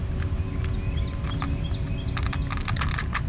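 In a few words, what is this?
tackle box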